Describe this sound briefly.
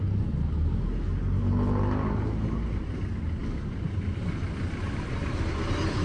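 Motor vehicle engines in street traffic.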